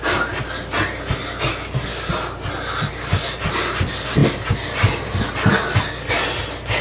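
A boy panting hard while running in place, his feet thudding on the floor about two to three times a second, with one heavier thump about halfway through.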